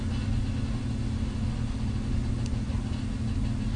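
Steady low hum with a faint hiss, the background noise of the recording.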